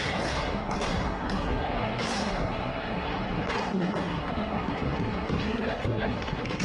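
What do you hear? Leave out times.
Hockey sticks clacking and striking a ball on plastic sport-court tiles during play, as many sharp clicks and taps at irregular intervals over a steady rushing background.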